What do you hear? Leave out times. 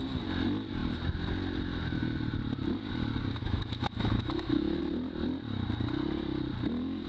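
Dirt bike engine running close to the microphone, its pitch rising and falling over and over as the throttle is opened and closed. Occasional knocks come through as the bike rides over rough ground.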